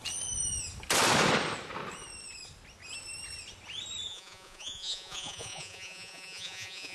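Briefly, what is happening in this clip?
Rabbit distress call used as a fox lure.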